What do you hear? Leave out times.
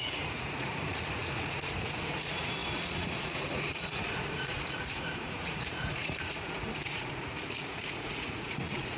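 Plastic courier pouch crinkling and crackling as hands work it open, in many irregular sharp crackles.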